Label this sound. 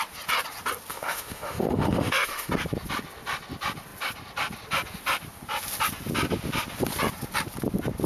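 dog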